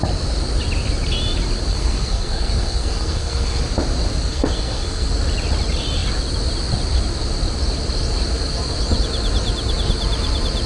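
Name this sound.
insects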